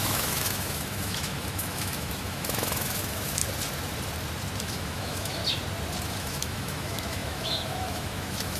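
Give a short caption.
House sparrows feeding.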